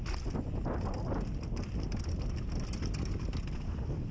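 Mountain bike riding fast down a loose gravel trail: heavy wind rumble on the microphone, with the tyres crackling over stones and the bike rattling in quick clicks.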